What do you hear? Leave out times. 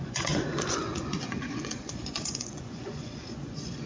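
Metal paint can being handled and set down on a plastic-covered table: a scatter of sharp clicks and knocks.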